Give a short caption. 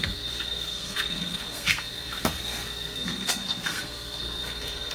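Steady faint electrical hum, with a few soft clicks and taps from a plastic syringe and glass vial being handled as sterile diluent is drawn up.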